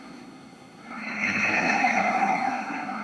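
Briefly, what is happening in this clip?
A person's long, slow breath through a narrowed throat, the ujjayi breath with its whispering sound.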